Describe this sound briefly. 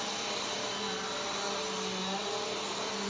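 Upright vacuum cleaner running steadily as it is pushed over carpet, its motor hum wavering slightly in pitch now and then as the head moves.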